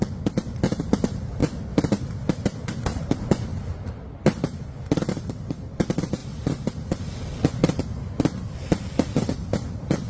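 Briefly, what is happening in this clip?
Kerala temple-festival fireworks (vedikkettu) firing in a continuous barrage.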